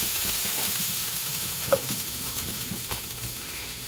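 Butter sizzling on a very hot stovetop griddle, a steady hiss that slowly dies down. A single sharp clink comes about one and a half seconds in.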